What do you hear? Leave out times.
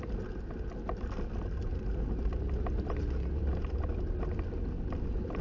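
Recumbent trike's tyres rolling over a wooden plank deck: a steady low rumble with many irregular clicks as the wheels cross the board joints.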